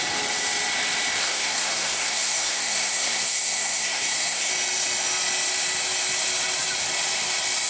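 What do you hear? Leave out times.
Boeing 777 twin-engine jet on final approach with gear down.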